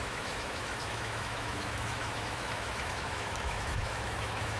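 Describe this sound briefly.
Steady rain falling, an even dense hiss of drops.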